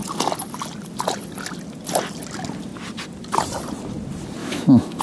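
A hooked pike thrashing at the surface as it is reeled up to the boat: irregular small splashes and sloshing of water.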